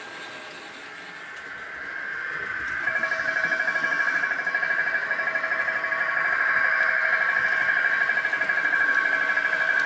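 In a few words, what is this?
model train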